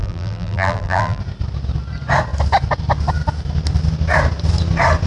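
Short, sharp animal calls, about a dozen in uneven groups, with a quick run of them between two and three and a half seconds in, over a low steady rumble.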